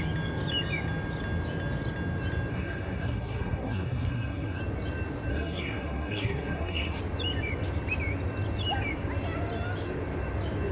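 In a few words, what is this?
birds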